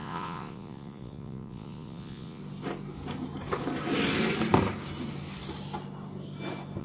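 Cardboard toy box being picked up and handled, its surfaces rubbing and rustling, with a sharp knock about four and a half seconds in and a couple of small clicks near the end. A steady low hum runs underneath.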